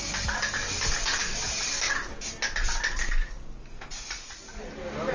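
Aerosol spray-paint can hissing as paint is sprayed onto a wall: one long spray, then a shorter one, with short clicks in between. Voices come in near the end.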